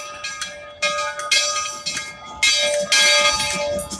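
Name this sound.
locomotive bell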